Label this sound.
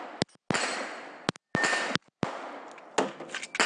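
pistol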